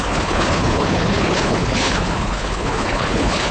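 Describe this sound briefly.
Sea waves washing and breaking against rocks along the shore, with wind buffeting the microphone.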